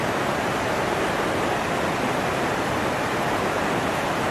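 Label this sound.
river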